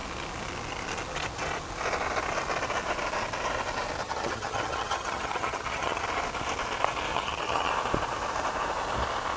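Aerosol can of expanding foam hissing steadily as a bead is squirted out through its straw nozzle, louder from about one and a half seconds in.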